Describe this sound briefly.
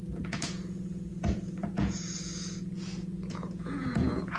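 Scattered light knocks and clatters of a clear plastic storage case being handled.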